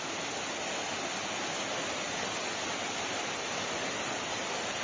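Waterfall pouring onto rock and into a pool: a steady, even rush of falling water.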